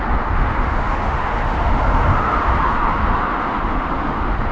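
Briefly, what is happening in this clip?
Road traffic.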